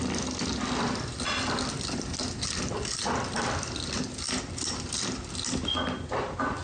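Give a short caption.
Battery-powered spinning-bird cat toy running: a faint steady motor hum with irregular light clicks and rattles.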